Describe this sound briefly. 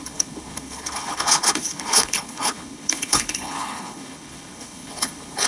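Hobby knife blade prying and scraping at the edge of a violin's top, opening a slot for the saddle: an irregular run of sharp wooden clicks and short scrapes, coming in clusters with quieter pauses between.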